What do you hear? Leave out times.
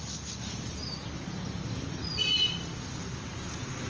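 Steady background hum of street traffic.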